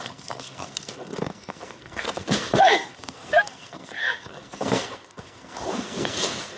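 A cardboard box and plastic wrapping rustle and knock as bagged seat covers are handled and pulled out of the box. Two short, squeaky gliding sounds come about two and a half and three and a half seconds in, the first the loudest moment.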